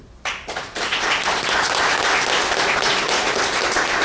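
Audience applauding: scattered claps start about half a second in and quickly build into steady applause from many people.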